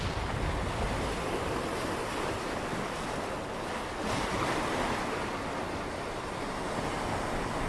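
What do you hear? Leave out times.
Ocean surf breaking and washing over rocks.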